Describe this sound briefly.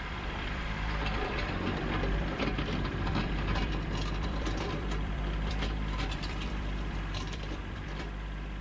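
Kubota B7100 compact tractor's small three-cylinder diesel running steadily to power a Bradco 3265 backhoe, as the steel bucket scrapes and digs through rocky hardpan, with stones grinding and knocking against it.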